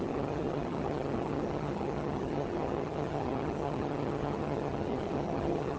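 Steady rushing of a river running fast over rocks and shallow rapids, a constant deep wash of water.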